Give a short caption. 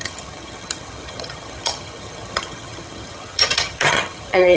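Metal bottle opener clicking against the crown cap of a glass beer bottle a few times.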